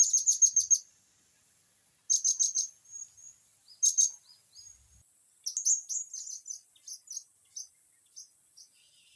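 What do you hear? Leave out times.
Blue-crowned hanging parrots (serindit) calling.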